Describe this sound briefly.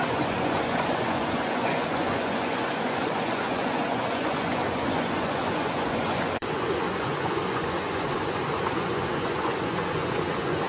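Steady rushing of a mountain stream tumbling over rocks.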